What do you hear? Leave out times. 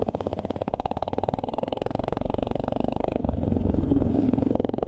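2009 Honda CRF230L's single-cylinder four-stroke engine running under way, its pitch rising and falling with the throttle.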